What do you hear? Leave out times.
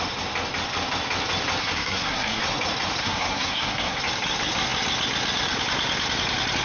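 Diesel engine of a three-wheeled farm truck running with a rapid, even knock.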